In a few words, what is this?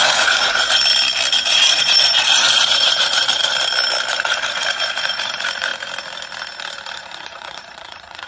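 flywheel toy car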